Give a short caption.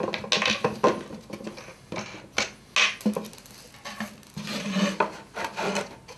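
Two plywood model railway baseboards being handled and unclipped at their join on a tiled floor: irregular wooden knocks, scrapes and small metal clicks.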